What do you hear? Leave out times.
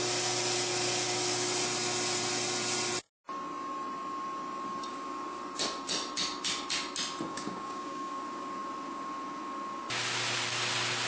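Edited run of knife-making workshop sounds. It opens with a steady machine hum at the forge, which cuts off suddenly. A quieter stretch follows with a steady whine and a quick series of light taps.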